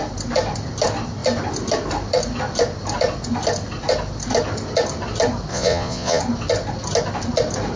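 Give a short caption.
A Black Forest cuckoo clock from about 1950–60 ticking steadily: the even tick-tock of its weight-driven pendulum movement.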